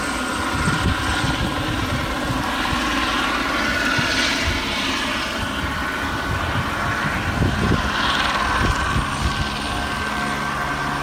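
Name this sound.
helicopter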